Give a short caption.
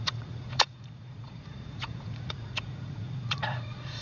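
Irregular wet clicks and smacks of someone chewing sour menteng fruit, over a steady low hum.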